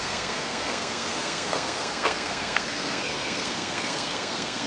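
Steady rushing of the Ayun stream's water below its waterfall, with a few faint bird chirps and two soft clicks midway.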